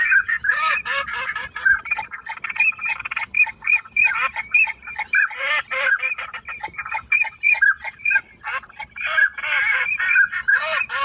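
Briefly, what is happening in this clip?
A chorus of ducks calling.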